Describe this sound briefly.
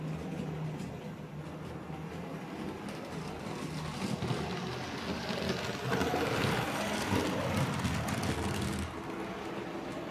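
HO scale model steam locomotive running along the layout track, a steady mechanical running noise that grows louder as it passes close by.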